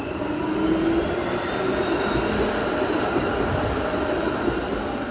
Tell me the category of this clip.
Sound effects > Vehicles